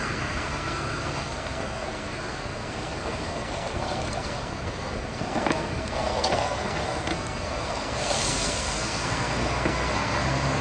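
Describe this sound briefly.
Mercedes-Benz Citaro city bus driving, heard from inside.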